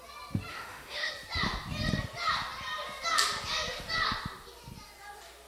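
Children in the ringside crowd shouting and yelling in high voices, with heavy thuds of wrestlers hitting the ring mat about half a second in and again around two seconds in.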